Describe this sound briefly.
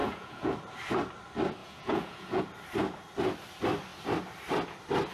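Steam locomotive pulling away: its whistle sounds in several short blasts.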